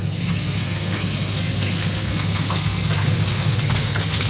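Garlic paste and turmeric sizzling hard in hot oil in a kadai. The hiss starts suddenly as they go in, with scattered crackles and pops throughout.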